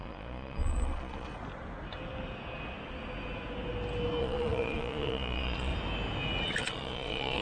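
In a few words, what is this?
tram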